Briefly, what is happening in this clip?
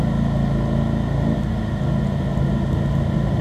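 John Deere lawn tractor engine running steadily, a constant hum, as the tractor pushes snow with its front blade.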